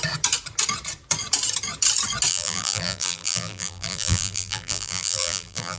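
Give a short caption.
Wire whisk stirring a semolina mixture for fufu in a stainless steel pot, its wires clicking and scraping against the pot in a quick, irregular patter as the mixture starts to thicken.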